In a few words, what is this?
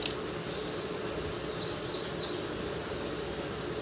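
animal chirping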